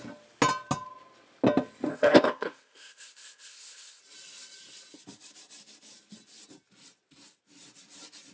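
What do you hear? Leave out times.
A cast iron skillet being scrubbed in a sink to clear old crud loosened by a chemical strip.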